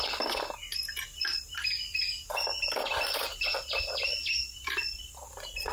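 Irregular clinks and clatters of broken clay roof-tile pieces knocking together as they are handled in a plastic tub and laid into a cement pot, over a steady high chirring of insects.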